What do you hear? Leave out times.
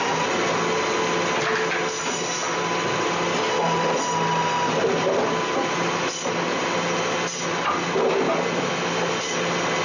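Power saw running steadily at high speed while cutting firewood.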